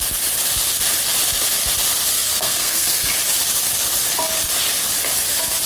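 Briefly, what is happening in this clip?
Shredded chicken and chopped green chilli sizzling in hot olive oil in a non-stick wok, with a steady hiss. A wooden spoon knocks and scrapes against the pan now and then as the pieces are stirred.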